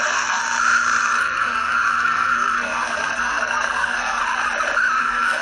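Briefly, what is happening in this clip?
Radio static: a steady hiss with a constant low hum and warbling tones that waver in pitch.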